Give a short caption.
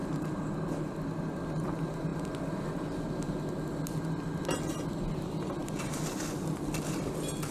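Coal forge fire burning with its air supply running as a steady hum.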